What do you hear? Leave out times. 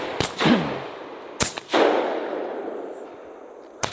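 Four shotgun shots fired at doves.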